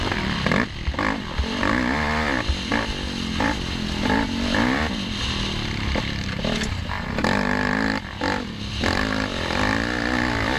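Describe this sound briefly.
Race ATV's engine revving up and down again and again as the quad is ridden hard over a rough dirt track, heard close from an onboard camera, with frequent knocks and clatter from the bumps.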